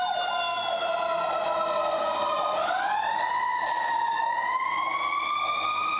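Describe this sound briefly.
Fire truck sirens as the ladder truck passes close by.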